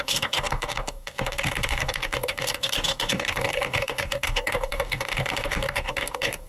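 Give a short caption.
Fast typing on a computer keyboard.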